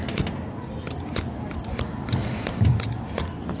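A lighter struck again and again, a sharp click roughly every second, about five times.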